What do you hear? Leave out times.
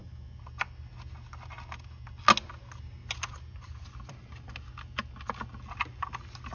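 Hand work on plastic engine-bay vacuum lines and fittings: scattered sharp clicks, taps and short rattles.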